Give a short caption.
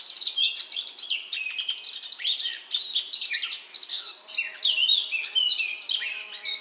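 Small birds chirping and twittering in a dense chorus, many short overlapping calls with no pause.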